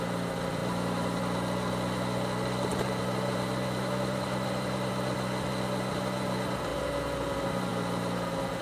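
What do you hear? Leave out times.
Yamaha MT-09's three-cylinder engine running at a steady, low engine speed, its note shifting briefly a few times.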